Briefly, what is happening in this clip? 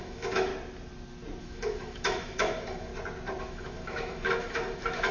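Flathead screwdriver turning out small screws from a micro switch's sheet-metal mounting frame: irregular metallic clicks and short scrapes as the blade catches and slips in the screw slots.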